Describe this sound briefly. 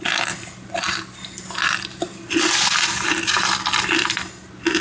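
Crisp crunching and cracking of chunks of microwaved cornstarch being chewed: an irregular run of sharp crackles with several longer, denser crunching spells.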